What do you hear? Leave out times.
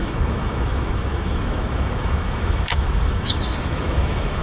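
A bird calling: one short chirp.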